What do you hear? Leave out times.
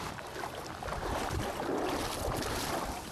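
Folding sea kayak paddled in to a pebble beach: paddle strokes and water lapping at the hull with small knocks.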